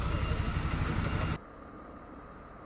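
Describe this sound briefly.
Fire truck's diesel engine running close by.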